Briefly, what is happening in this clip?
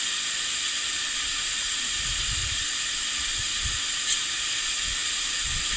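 Burgers sizzling on a gas barbecue grill: a steady hiss.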